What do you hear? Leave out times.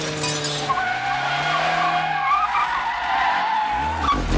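Car-chase mix of several hard-driven car engines revving, their pitch climbing and dropping through gear changes. Tyres squeal through the turns.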